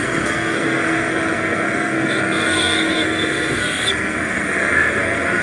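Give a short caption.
Highway traffic driving past close by: loaded diesel goods trucks, a motorcycle and smaller vehicles, their engine notes slowly rising and falling as each one passes, over steady tyre noise.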